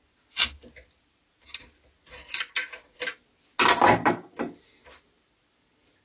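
Small metal parts being handled on a lathe's cross-slide: the brass spindle nut and tools tap and click against the metal slide. A few scattered clicks build to a louder clatter about three and a half seconds in.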